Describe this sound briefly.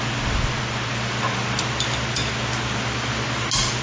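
Metal tool clinks as a 14 mm socket and ratchet are worked on the lower caliper bolt of a rear disc brake: a few short, sharp clinks scattered through, over a steady low hum.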